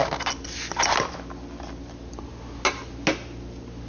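Used cartridge oil filter element being pulled off its plastic filter housing cap by hand with a shop towel: handling and rubbing noise with a few sharp clicks, two of them about half a second apart about three seconds in.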